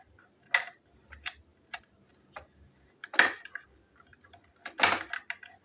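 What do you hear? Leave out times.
Small plastic clicks and taps at irregular intervals from a plastic toy train engine and its coupling parts being handled and fitted by hand.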